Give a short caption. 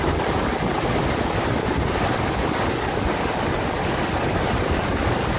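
Sea surf breaking and washing over rocks at the water's edge: a steady rushing noise.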